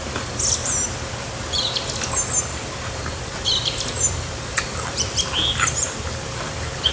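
Small birds chirping in short, scattered calls over a low steady hum, with a sharp click about four and a half seconds in.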